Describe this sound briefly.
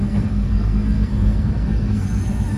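Boat engine running steadily at trolling speed, a low droning hum.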